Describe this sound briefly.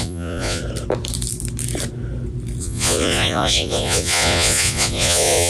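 A trading card booster pack being torn open and handled, its wrapper crackling irregularly with sharp clicks and short tearing sounds.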